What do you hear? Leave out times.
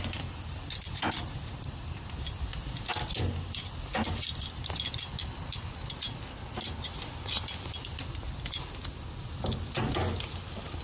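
Wood embers crackling and popping under a wire barbecue grate where bell peppers and tomatoes are charring: irregular sharp snaps over a steady low hiss. Metal tongs clink against the grate as the peppers are turned.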